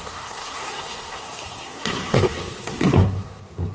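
Watery curry bubbling in a wok, then a glass lid set down on it with two clanks about two and three seconds in, and a lighter knock after. Once the lid is on, the bubbling is muffled and quieter.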